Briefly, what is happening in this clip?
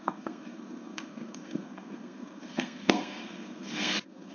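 Small plastic clicks and knocks from a USB flash drive being handled and pushed into a port on a USB hub.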